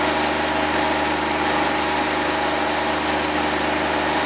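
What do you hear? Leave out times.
Wood-Mizer portable band sawmill running steadily, its engine and band blade making an even mechanical hum with several held tones as the blade works into a hardwood log.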